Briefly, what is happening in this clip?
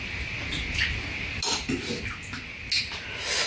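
Eating sounds: metal spoons and chopsticks clicking against bowls now and then, with soft-tofu stew being sipped and slurped from spoons.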